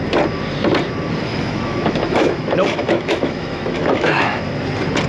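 Scattered sharp knocks and clatter of a semi truck's lower cab trim panel being handled and pried loose by hand, over a steady low engine rumble.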